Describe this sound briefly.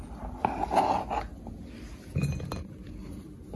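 Kitchen knife slicing Chinese eggplant on a plastic cutting board, the blade knocking on the board in scattered taps with a few soft scrapes.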